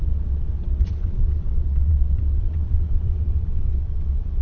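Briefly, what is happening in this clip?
Low, steady rumble of a car heard from inside the cabin, engine and road noise.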